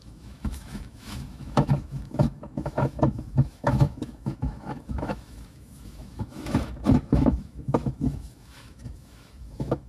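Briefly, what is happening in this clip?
Hands fitting a plastic faucet-style portable water-bottle pump onto its tubing and setting it on a wooden cabinet top.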